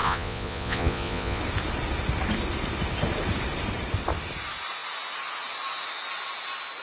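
Insects singing in a steady, high-pitched chorus, one continuous shrill tone that swells louder for a couple of seconds past the middle.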